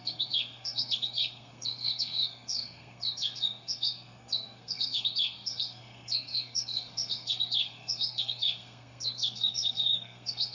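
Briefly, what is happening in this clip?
Birds chirping.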